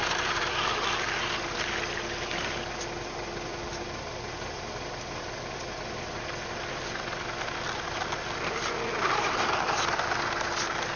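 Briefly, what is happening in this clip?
Small electric motor and plastic gearbox of a battery-powered toy RC jeep whining steadily as it drives, with its tyres rolling over rough concrete.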